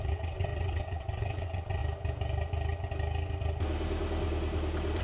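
Toyota MR2's turbocharged 3S-GTE inline-four idling roughly, with a change in tone about three and a half seconds in. The rough idle comes from air leaking past loose hose clamps on the intercooler piping into the intake manifold, on an engine whose distributor timing is not yet set.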